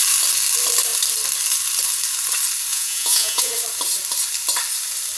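Food sizzling in hot ghee in a frying pan: grated coconut, crushed garlic and dried red chillies frying while boiled greens are ladled in. Scattered sharp clinks and scrapes from a steel ladle against the steel bowl and pan.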